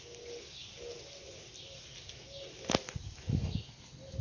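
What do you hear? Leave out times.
Garden birds chirping, with a dove cooing again and again in the background.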